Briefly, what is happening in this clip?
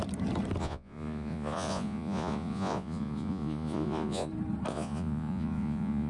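Boston Whaler Outrage's outboard engine running steadily while the boat is underway.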